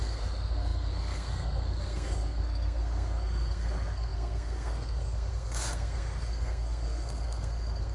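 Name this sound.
cricket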